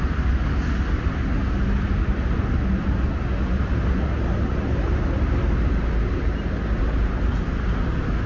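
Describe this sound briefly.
Road traffic on the seafront road: a steady low rumble of passing vehicles.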